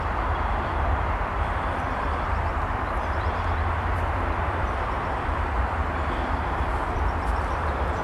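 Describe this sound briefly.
Forest ambience: a steady hiss with a low wind rumble on the microphone and a few faint, scattered bird chirps.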